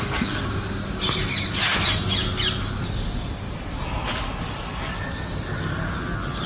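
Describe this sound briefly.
A cloth rubbing and rustling over a parked motorcycle as it is wiped down dry, with scattered light clicks and knocks. Birds chirp now and then in the background.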